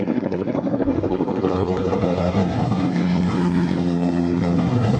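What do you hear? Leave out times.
Police helicopter flying low overhead.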